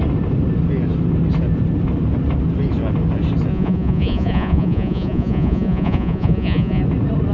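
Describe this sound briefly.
Steady low rumble and hum of a moving train heard inside the passenger carriage.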